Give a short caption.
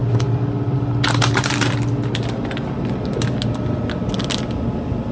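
Snack taken out of the delivery bin of a Wittern U-Select-It vending machine.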